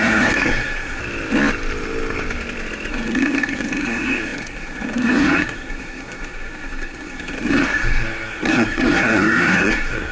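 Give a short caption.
Dirt bike engine revving up and easing off several times.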